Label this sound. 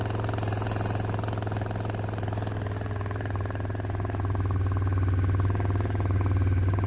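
motorcycle engine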